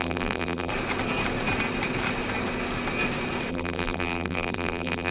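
A vehicle engine idling under a steady, even noise, with a faint low hum that fades about four seconds in.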